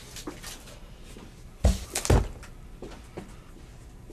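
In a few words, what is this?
cardboard box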